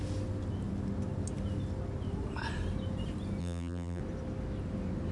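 Outdoor ambience: small birds chirping now and then over a steady low rumble, with one sharp click about a second in and a brief rising call just under two and a half seconds in.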